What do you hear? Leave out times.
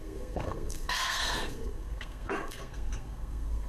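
Close-up eating: chewing.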